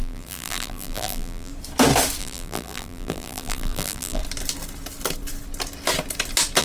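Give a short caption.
Foil trading-card pack wrappers crinkling and tearing open as packs and cards are handled on a table: an irregular string of sharp crackles and clicks, a few of them loud.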